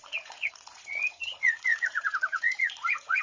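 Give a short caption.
White-rumped shama singing: bouts of fast, quavering trilled phrases broken up by a great many sharp, dry clicks and cracks, the harsh 'kretekan' notes of an excited bird.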